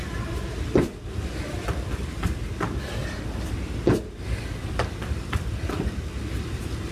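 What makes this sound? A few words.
footsteps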